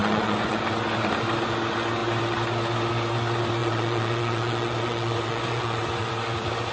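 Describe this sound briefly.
Countertop blender switched on and running steadily at full speed, blending a sea moss, juice and water smoothie.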